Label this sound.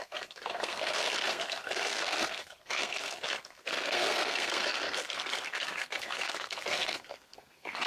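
plastic bag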